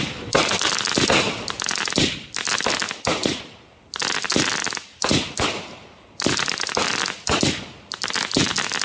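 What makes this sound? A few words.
firework cake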